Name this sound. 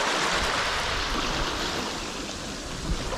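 sea waves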